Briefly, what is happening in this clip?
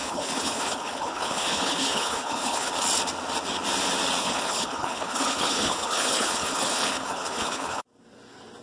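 Bench buffing machine running, its cloth buffing wheels spinning with a steady whirring hum while a bar of white diamond polishing compound is pressed against the left wheel.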